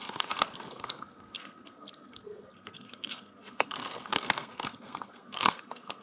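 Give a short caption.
Crinkling of a plastic potato-chip bag being handled, mixed with potato chips crunched between the teeth. It comes in irregular clusters of sharp crackles.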